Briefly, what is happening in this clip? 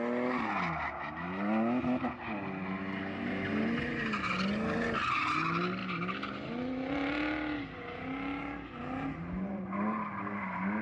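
BMW E36's 3.0-litre M54B30 straight-six revving up and down again and again as the car drifts, with the rear tyres squealing and skidding in bursts.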